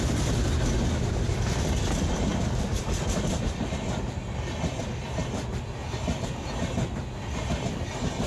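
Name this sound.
diesel train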